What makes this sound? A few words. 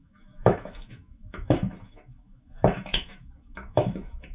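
footsteps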